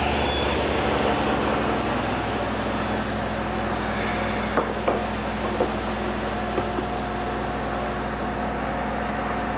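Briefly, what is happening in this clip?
Table saw with a two-blade adjustable dado head running and cutting box-joint slots in a board held on end against a pin jig.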